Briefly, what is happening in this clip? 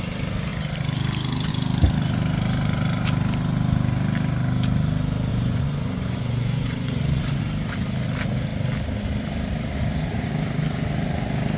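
Engine running steadily at one speed, a low drone.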